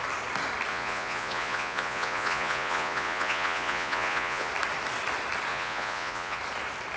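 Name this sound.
applause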